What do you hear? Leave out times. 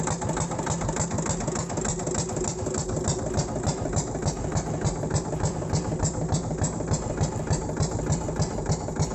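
Small inboard engine of a wooden river longboat running steadily under way, its exhaust beating in an even, rapid rhythm.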